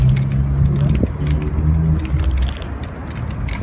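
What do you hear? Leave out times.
Plastic wheels of a child's three-wheeled kick scooter rolling over rough asphalt, rattling and ticking.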